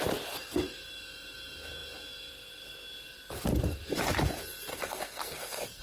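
Used sneakers being handled on a carpet: a few dull, irregular thumps and rustles as shoes are picked up and moved about, the loudest pair a little over halfway through.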